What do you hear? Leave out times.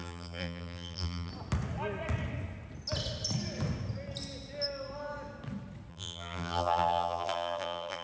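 Basketball dribbled on a hardwood gym floor, with short high sneaker squeaks and players' voices calling out.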